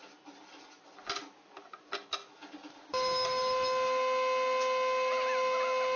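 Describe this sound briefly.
Light knocks and clicks of pine blocks and a metal square handled on a wooden workbench.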